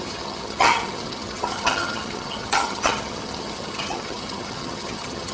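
Pointed gourd (potol) pieces sizzling with spices in a kadai, a steady hiss, while a ladle stirs them and knocks and scrapes against the pan several times.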